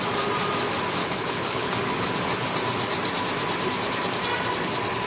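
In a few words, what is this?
coloured pencil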